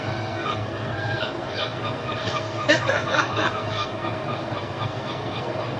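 Steady low hum of an old 50 V mains transformer driving heavy AC current into a 12 V sealed lead-acid battery. Bird calls sound over it, with short repeated chirps about four a second and a louder burst of calls about two and a half seconds in.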